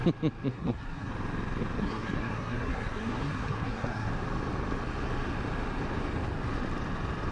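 Kawasaki Versys 650 motorcycle's parallel-twin engine running steadily as the bike rides along a street, mixed with wind and road noise on the bike-mounted camera microphone.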